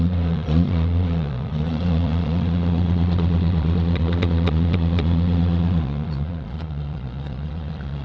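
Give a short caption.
A few clicks and a sharp knock.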